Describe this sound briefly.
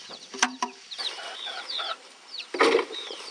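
Chicks peeping in short, high chirps again and again, with a chicken clucking among them.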